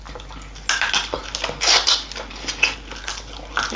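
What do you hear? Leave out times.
Close-miked eating of spicy chicken feet by hand: chewing and biting, with many short sharp clicks scattered irregularly throughout.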